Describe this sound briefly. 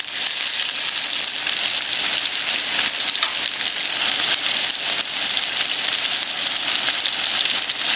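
Chicken breasts and diced onion frying in oil in a nonstick frying pan: a steady sizzle.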